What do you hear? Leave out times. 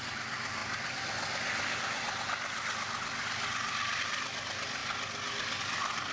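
Diesel-electric freight locomotives, a GE ES44AC among them, running under power as they slowly pull a long intermodal train up to speed, with the steady rumble of the cars rolling on the rails.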